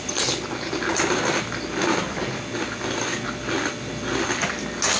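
Close-up chewing of a mouthful of crunchy Magic Spoon cereal in milk: irregular small crackling crunches, a few sharper ones standing out.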